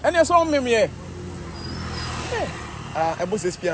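A road vehicle passing, its noise swelling and fading away in the middle, between bursts of excited talk.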